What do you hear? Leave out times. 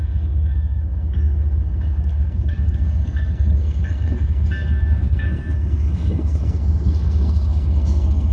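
Diesel-hauled intermodal freight train approaching and passing close by.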